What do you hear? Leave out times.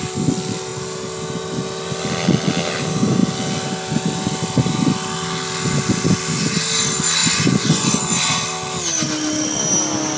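Align T-Rex 550 electric radio-controlled helicopter flying 3D aerobatics, its rotor whine and blade chop rising and falling as the blades load and unload through the manoeuvres.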